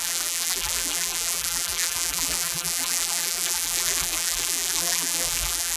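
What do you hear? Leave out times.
Waterfall pouring onto rock and into a shallow pool: a steady rushing hiss.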